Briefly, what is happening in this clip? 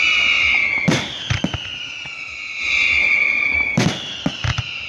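Fireworks display.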